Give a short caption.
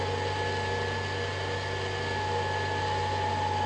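Janome sewing machine's electric motor running steadily under the foot pedal, spinning the bobbin winder as thread is wound onto the bobbin, with the hand wheel released so the needle stays still. It is a steady whir with a low hum and a constant tone above it.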